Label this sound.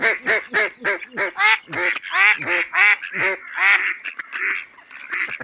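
duck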